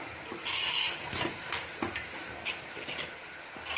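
Handling noise on a workbench: a short scrape, then several light knocks and clicks as the camera and desk lamp are shifted into place.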